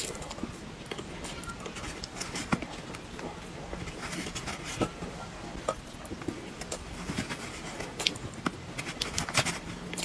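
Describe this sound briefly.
Eating sounds: scattered soft mouth smacks and small clicks of a metal spoon against a foam takeout box while a cream-and-chocolate dessert is eaten and fingers are licked.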